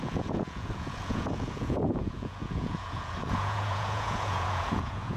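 Gusty wind buffeting the microphone in uneven rumbling bursts. A steady low hum joins in for about a second and a half past the middle.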